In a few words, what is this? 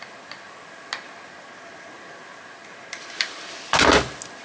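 acrylic gems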